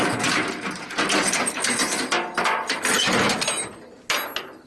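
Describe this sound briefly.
Mechanical clattering and rattling with sharp knocks. There are two long bursts.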